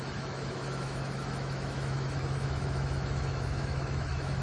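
Steady low machinery drone, one unbroken hum under a rumbling rush of noise, offshore by a production platform.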